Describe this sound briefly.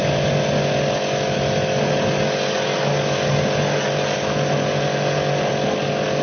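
Portable electric pressure washer running steadily, its motor humming under the hiss of the water jet spraying a car's wheel and side.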